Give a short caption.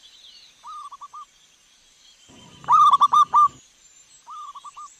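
Zebra dove (perkutut) cooing.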